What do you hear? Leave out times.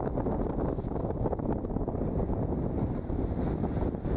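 Strong storm wind blowing across the microphone: a loud, steady rush of low noise with surf breaking on the shore beneath it.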